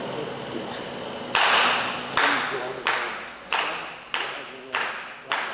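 A small crowd clapping in unison, a steady beat of about three claps every two seconds that starts about one and a half seconds in.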